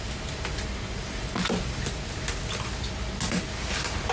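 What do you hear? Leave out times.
Irregular light clicks and taps of plastic on a desk as trading cards are handled and slid into penny sleeves and rigid plastic toploaders.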